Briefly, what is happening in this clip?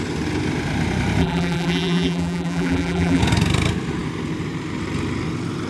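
Sonalika tractor's diesel engine running steadily under load as it pulls a trailer across rough ground.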